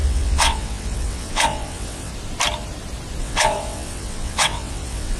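A clock ticking once a second, each tick a sharp click with a short ring, over a low hum that fades out about one and a half seconds in.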